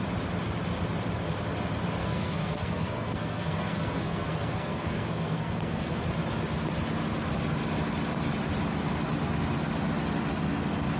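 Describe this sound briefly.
John Deere combine harvester running steadily while harvesting grain, a constant machine drone that grows louder as the combine draws closer.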